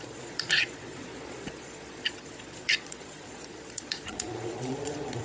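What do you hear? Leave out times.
Metal spoon stirring thick, foamy slime mixture in a plastic bowl, giving irregular sticky clicks and squelches as the glue thickens into slime.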